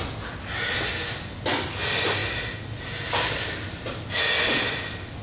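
A person breathing heavily while recovering from exercise: faint, noisy breaths about every second and a half.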